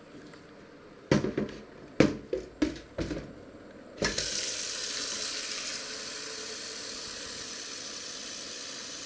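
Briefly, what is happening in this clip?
A few sharp knocks and clatters.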